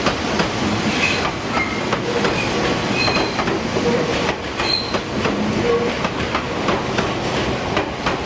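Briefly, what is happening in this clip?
Enoshima Electric Railway (Enoden) train running through a level crossing: wheels squealing on the rails and clacking over rail joints. The crossing's electric warning bell rings under it.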